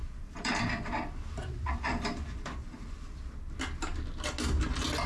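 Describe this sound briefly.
Hands working at the electric fuel pump assembly: scattered light clicks, knocks and rustles of hose clamps and metal fittings being handled and pulled free.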